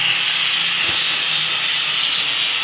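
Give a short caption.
Handheld angle grinder grinding the steel blade of a bolo machete, running as a steady high whine over a low hum.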